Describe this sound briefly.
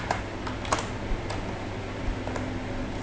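Typing on a computer keyboard: irregular bursts of keystrokes with short pauses between them, over a steady low hum.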